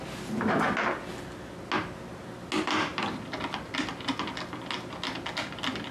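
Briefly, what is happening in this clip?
Small screwdriver working screws out of a laptop's motherboard and frame.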